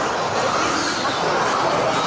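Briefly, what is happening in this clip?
Several modified-class electric RC off-road cars racing, their motors whining in pitches that rise and fall with the throttle and overlap one another.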